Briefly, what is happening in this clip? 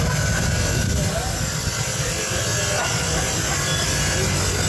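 Indistinct background voices over a steady low engine rumble.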